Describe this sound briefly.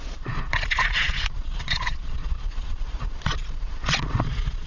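Scrapes and rustles of a climber pushing past tree branches and brushing against rock. They come as several short separate bursts over a steady low rumble.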